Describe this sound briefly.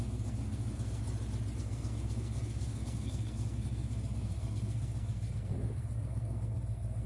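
Ford Landau coupe's V8 engine idling steadily, a low, even rumble.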